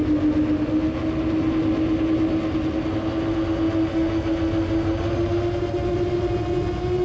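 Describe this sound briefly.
Motors and propellers of a 9-inch FPV quadcopter running in flight, a loud steady hum whose pitch creeps upward in a few small steps.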